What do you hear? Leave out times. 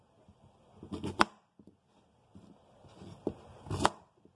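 A kitchen knife chopping peeled cassava on a plastic cutting board.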